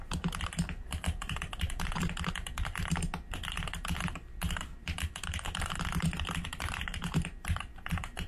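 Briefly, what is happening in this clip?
Fast typing on a custom Bakeneko mechanical keyboard with GMK Red Samurai doubleshot ABS keycaps on JWK JWICK Yellow Pro linear switches, built with PE foam and a tape mod.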